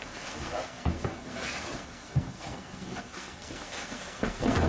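Scattered knocks and bumps with rustling, from people climbing up through a wooden ceiling hatch into an attic; the loudest bumps come near the end.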